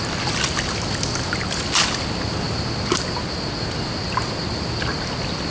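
Shallow stream water splashing and trickling as hands reach in and rummage among submerged branches and twigs, with scattered small cracks and one sharper click about one and a half seconds in. A steady high-pitched hum sits underneath.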